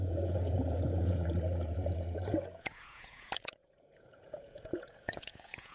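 Pool water heard through an action camera held underwater: a loud steady low hum with bubbling, which cuts off abruptly about two and a half seconds in as the camera comes up out of the water. After that, quieter small splashes and sharp drips of water.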